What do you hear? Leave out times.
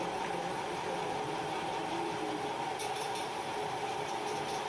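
Steady background hum with a faint constant whine over a light hiss, unchanging throughout, with no distinct clicks or beeps.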